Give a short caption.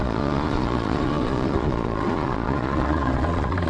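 Commercial fishing boat's diesel engine and deck hydraulics running steadily: a constant droning hum.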